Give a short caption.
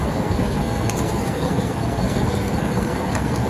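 Pork and onions cooking in sauce in a metal wok, a steady sizzle, with a light clink of metal tongs against the pan a couple of times.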